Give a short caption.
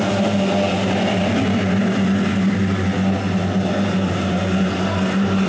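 Racing outboard motors on the kyotei boats running at full throttle as the field races past, several engines blending into one loud, steady drone that shifts a little in pitch.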